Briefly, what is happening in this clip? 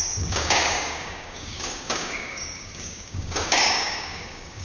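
Squash rally.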